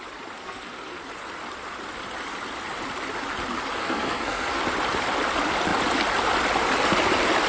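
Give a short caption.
Steady rush of running water, as from fountain spillways.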